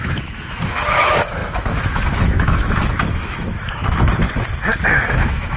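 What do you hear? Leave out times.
Helmet-mounted camera on a mountain bike descending a wet, rocky trail: wind buffeting the microphone over the rolling of the tyres on dirt and rock, with frequent knocks and rattles from the bike over bumps.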